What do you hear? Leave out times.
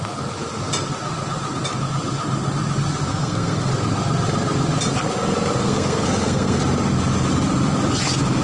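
Scattered light metal clinks and taps as a gas-kit pressure reducer's metal housing and screws are handled and worked with a screwdriver, over a steady low engine hum.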